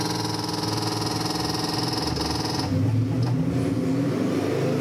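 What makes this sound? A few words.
car engine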